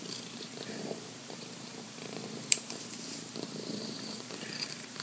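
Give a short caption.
Domestic cat purring faintly and steadily, swelling and fading in waves, as she rubs her face against the bristles of a hairbrush in contentment.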